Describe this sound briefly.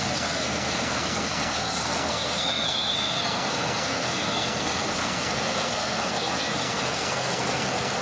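Tractor engine running steadily under load as it drives a front-mounted reaper through standing wheat.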